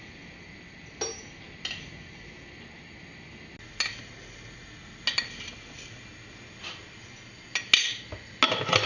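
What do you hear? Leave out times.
Tea things being handled: an enamel kettle lid, a porcelain teapot and glass tea glasses knocking and clinking against each other and the counter in scattered bursts.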